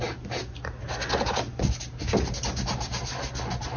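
Terry cloth rubbing quickly over a coloring-book page, lifting and softening harsh lines of tan ink. The faint strokes are sparse at first and turn quick and regular from about a second in.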